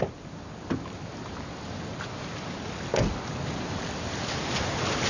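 A car door: a couple of light clicks from the latch and handle, then a single solid slam about two and a half seconds in. After it, the rushing wash of sea surf swells up.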